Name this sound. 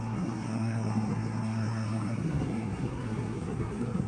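vehicle engine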